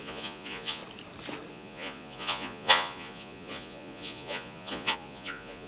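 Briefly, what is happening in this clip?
Wet, sticky eating sounds from chewing rice and mutton curry and working the rice by hand: a run of short clicks and smacks.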